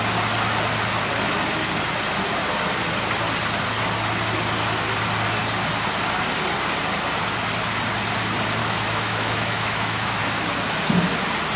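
Water falling in many thin streams through a bamboo slat grate and splashing steadily into a stone tank of live sweetfish (ayu), sounding like steady rain. A low hum runs underneath, and a short low thud comes near the end.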